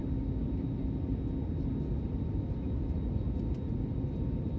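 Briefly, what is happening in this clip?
Airliner cabin noise during descent: the steady roar of the engines and rushing air, heaviest in the low end, with a steady low hum running through it.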